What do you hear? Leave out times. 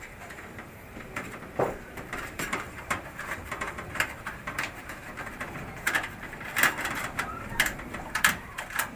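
Hands working inside a metal desktop PC case, freeing the video card from its slot.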